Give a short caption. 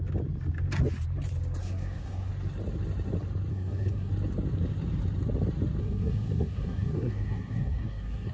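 Chevy pickup truck engine running steadily at low speed.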